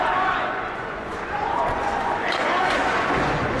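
Ice rink sounds during live play: indistinct voices calling out in the rink, and one sharp clack of hockey stick and puck about two and a half seconds in.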